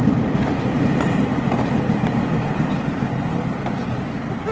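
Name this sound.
vehicle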